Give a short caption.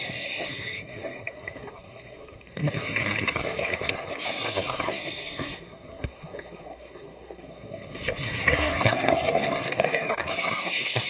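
Scuba diver breathing underwater through a regulator.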